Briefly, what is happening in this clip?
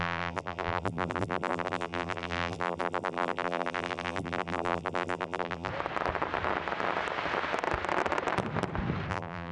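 Fireworks display: a continuous barrage of crackles and bangs from ground fountains and bursting aerial shells.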